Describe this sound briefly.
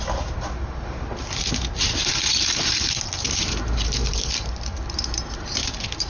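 Metal necklace chains and charms jingling and clinking as they are handled, with rustling.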